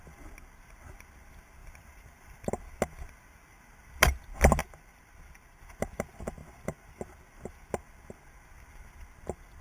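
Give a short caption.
Mountain bike rolling along a dirt forest trail.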